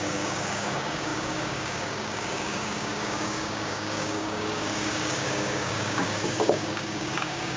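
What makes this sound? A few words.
machine hum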